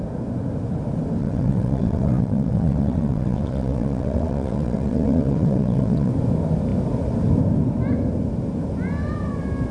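Low, uneven rumbling background noise that swells and eases. Near the end come a few short high chirps, then one pitched call that rises and then holds.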